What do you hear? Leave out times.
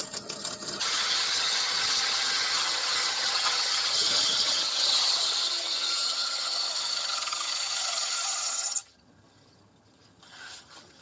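MIG welding a steel L-bracket onto the sheet bender's angle iron.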